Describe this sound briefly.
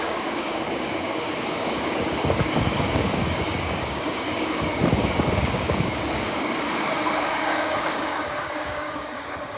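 Diesel freight locomotive approaching and passing close by.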